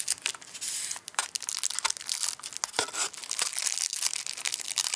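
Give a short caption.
Thin clear plastic film over a polystyrene tray of natto being pulled back and crumpled in the fingers.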